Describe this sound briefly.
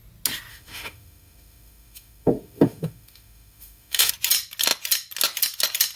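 Handling noise from a Gen 5 Glock 17 pistol: a couple of light clicks and two dull knocks.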